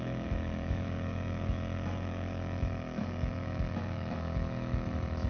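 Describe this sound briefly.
A John Deere garden tractor's engine running hard under load while it drags a weight-transfer pulling sled. The pitch climbs as the pull begins, holds high and wavers as the sled bears down.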